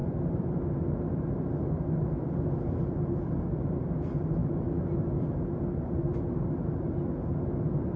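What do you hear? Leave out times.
Steady in-flight cabin noise of a Boeing 737 MAX 8, the drone of its CFM LEAP-1B engines and airflow heard from inside the cabin, with a steady low hum running through it.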